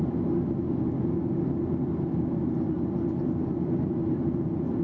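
Steady cabin drone inside a Boeing 737-800 in flight: the CFM56-7B engines and the airflow over the fuselage make a deep, even rumble that does not change.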